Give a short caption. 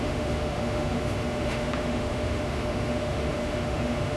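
Steady appliance hum with room hiss, broken by a few light clicks of raw pork ribs being handled in a plastic container and on a baking pan.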